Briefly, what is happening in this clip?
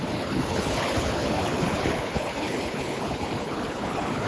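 Sea surf breaking and washing in foam over dark rocks on a pebbly shore, a continuous rush of water, with wind rumbling on the microphone.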